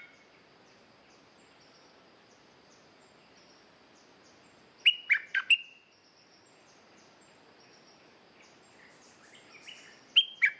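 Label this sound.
bulbul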